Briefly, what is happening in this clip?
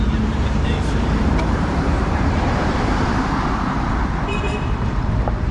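City road traffic passing close by.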